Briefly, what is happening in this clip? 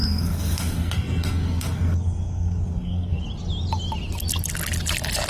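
Small tin buckets and a metal scoop clinking and scraping as they are handled and filled with sand and cement mix, in scattered light knocks.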